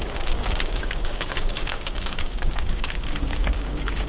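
Brush pile fire of dead trees and branches crackling with scattered sharp pops, under a loud, steady rumble of wind on the microphone.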